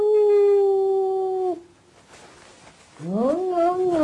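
An animal howling: one long howl that rises quickly in pitch and then holds steady before breaking off just under two seconds in, and a second howl that starts rising near the end and wavers.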